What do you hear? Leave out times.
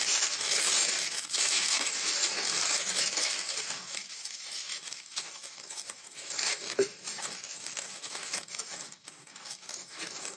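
Crinkling wrapping being unfolded by hand to free a small miniature flower from its packing.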